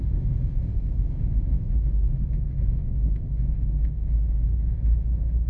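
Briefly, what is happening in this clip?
A car driving on city streets, a steady low rumble of engine and road noise.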